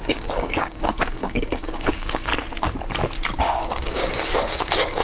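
Close-miked chewing: a person eating a sauce-coated bite of food, with an irregular run of small clicks and smacks from the mouth.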